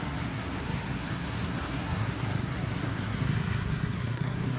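Dense motorbike and scooter traffic running past close by, a steady wash of small engines and tyre noise. A low engine hum swells louder in the second half.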